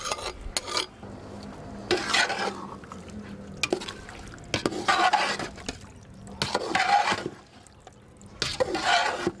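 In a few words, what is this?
stirring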